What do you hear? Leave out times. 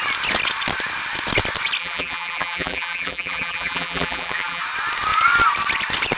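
Black sheet-metal bandsaw stand legs and braces being handled and set down on a worktable: irregular clanks, clicks and scrapes of steel parts knocking together.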